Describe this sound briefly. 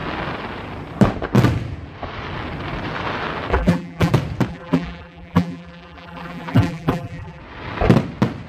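Fireworks display with aerial shells bursting in quick, irregular succession: sharp bangs, each trailing off in a rolling rumble.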